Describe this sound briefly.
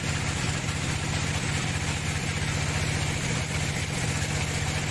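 Band sawmill running steadily while its blade cuts through a large hardwood log: a loud, even machine drone with a low hum under the hiss of the cut.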